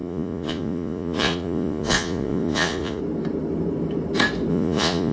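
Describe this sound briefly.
Hand hammer forging red-hot leaf-spring steel on an anvil: about two dozen irregular blows in short runs, each with a brief metallic ring. Under them runs a steady low rushing noise that slowly grows louder.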